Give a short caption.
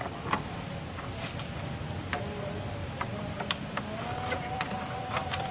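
Light, scattered knocks and clicks of bamboo poles and rubber straps being handled as a bundle of bamboo is strapped onto a motorcycle.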